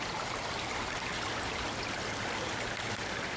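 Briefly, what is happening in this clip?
Small creek flowing, water babbling steadily over stones.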